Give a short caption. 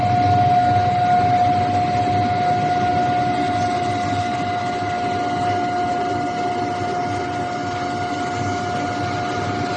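Veneer saw and milling machine running: a steady motor whine with one constant tone over broad machine noise.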